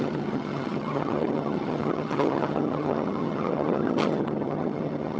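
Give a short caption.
A heavy rotator wrecker's diesel engine running steadily under load, powering the boom hydraulics while the boom holds a forklift on its winch lines.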